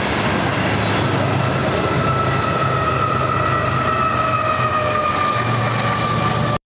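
Rear distributed-power diesel locomotives of a BNSF freight train passing and moving away, a steady engine drone and whine that falls slightly in pitch as they recede, over the rumble of wheels on rail. The sound cuts off abruptly about six and a half seconds in.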